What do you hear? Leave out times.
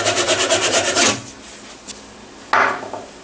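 Maple workpiece spinning on a wood lathe with a hand-held tool rubbing on it.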